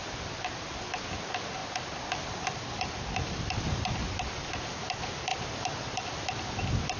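A regular series of sharp ticks, starting about half a second in and quickening slightly to about three a second.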